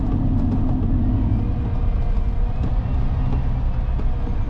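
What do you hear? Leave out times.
Interior noise on the upper deck of a Scania Fencer F1 double-decker bus on the move: a steady low engine and road drone that swells and eases, with a few light clicks and rattles.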